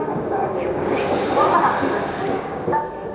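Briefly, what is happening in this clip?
Railway station ambience.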